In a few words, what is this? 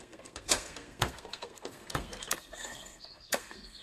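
sound effects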